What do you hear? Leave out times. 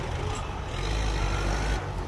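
Farm tractor's diesel engine working under load as its front dozer blade pushes into a mound of earth.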